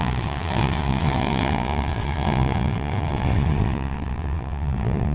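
Jet engines of a Ryanair Boeing 737 airliner at takeoff power as it climbs out just after leaving the runway: a loud, steady roar.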